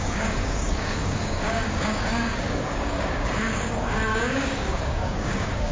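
Electric 1/12-scale RC pan cars running on the track: a high-pitched motor whine that swells and fades as they pass. Voices talk in the background.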